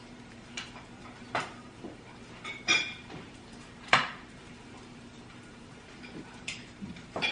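Kitchen clatter: a handful of separate sharp clinks and knocks of dishes, utensils and a small glass jar on the counter, some with a brief ring, the loudest about four seconds in.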